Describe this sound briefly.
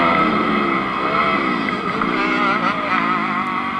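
2019 Honda CRF250 four-stroke single-cylinder motocross engine, heard from the bike itself, revving up and down repeatedly as the rider accelerates, shifts and rolls off the throttle.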